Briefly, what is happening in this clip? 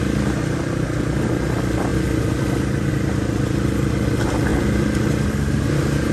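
Motorcycle engine running steadily at low street speed, heard from on the bike.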